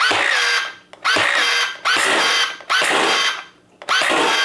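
Spyra Go electric water gun firing five shots in quick succession, a little under a second apart. Each shot is a short motor whir of about half a second whose pitch rises as it starts, then holds.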